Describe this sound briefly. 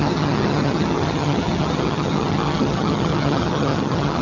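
Floodwater rushing in a steady, dense torrent.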